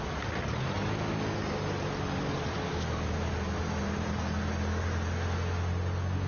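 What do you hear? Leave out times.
Road traffic: car engines running in slow street traffic, a steady mix of engine hum and road noise.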